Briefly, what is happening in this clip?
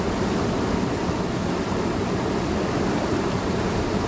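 Swift, murky river rushing over rocks and a small cascade: a loud, steady rush of water that does not change.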